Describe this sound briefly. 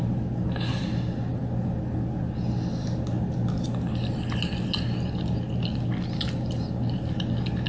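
Close-up mouth sounds of someone chewing a forkful of soft macaroni and cheese: scattered faint wet smacks and clicks over a steady low hum.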